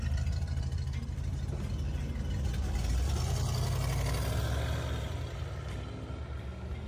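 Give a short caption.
A 1952 Lincoln Capri's 317 cubic-inch V8 running as the car drives past and away.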